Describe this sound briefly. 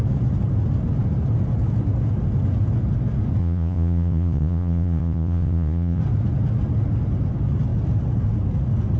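The Airbus A350-1000's Rolls-Royce Trent XWB turbofans spool up to takeoff thrust, heard from inside the cabin.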